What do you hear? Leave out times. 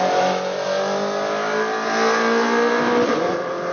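Several motorcycle-engined Formula 600 race cars running together, their engine notes rising and falling as the throttles are blipped.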